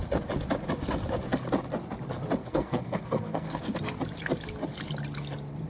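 Puppies wading and pawing in a shallow tub of water: a run of small, irregular splashes and sloshes.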